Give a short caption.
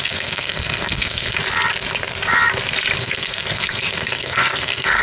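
Chopped vegetables frying and sizzling in oil in an aluminium pot over a wood fire, stirred with a wooden spoon.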